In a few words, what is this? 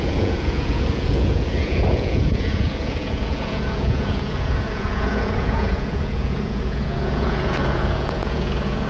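engine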